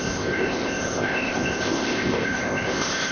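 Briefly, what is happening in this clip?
Double-stack intermodal freight cars rolling past close by: a steady loud rumble and clatter of steel wheels on rail, with a faint regular rhythm as the wheels pass and a steady high-pitched tone running through it.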